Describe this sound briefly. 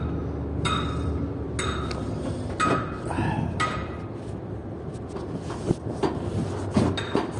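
Hammer blows on steel, each leaving a short metallic ring.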